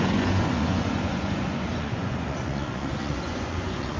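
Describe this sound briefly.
Street traffic.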